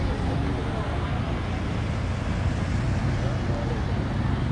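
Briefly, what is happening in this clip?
Street traffic: cars driving past close by with a steady low rumble, and indistinct voices in the background.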